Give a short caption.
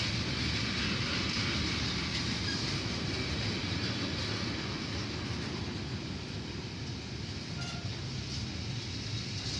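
A freight train's container flat wagons roll past with steady wheel-on-rail noise, rattling and clickety-clack.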